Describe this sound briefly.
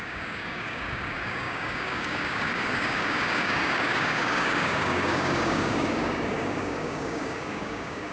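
A car passing close by.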